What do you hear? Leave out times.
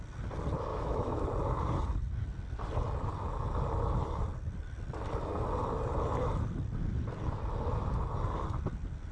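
Mountain bike rolling fast over a dirt singletrack: wind buffeting the camera microphone over the tyres' rumble and scrape on the dirt.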